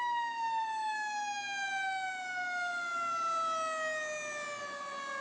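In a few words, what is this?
siren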